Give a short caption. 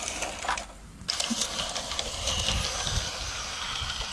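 3D-printed model MÁV M32 diesel locomotive running on garden-railway track.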